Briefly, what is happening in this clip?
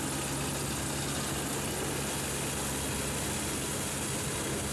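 Kubota ER447 combine harvester running steadily while harvesting rice: a constant engine hum under a dense mechanical hiss.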